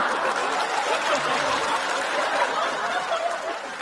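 Studio audience laughing and applauding, loudest at the start and slowly dying down.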